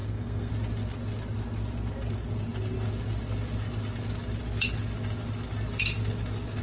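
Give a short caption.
Bread frying in a buttered pan, a faint steady sizzle over a low hum.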